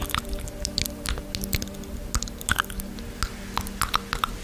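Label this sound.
ASMR clicking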